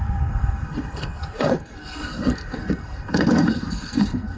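A pleated RV window blind being handled and pushed together on a plastic folding table: a sharp click about one and a half seconds in, then a rustling, knocking burst later, with small taps between. A low rumble sits under the first two seconds, then fades.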